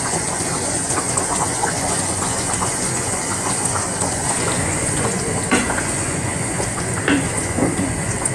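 Thick curry gravy simmering quietly in a pan while boiled eggs are slipped in and stirred through with a wooden spatula, giving soft wet stirring sounds. Two light knocks come about five and a half and seven seconds in.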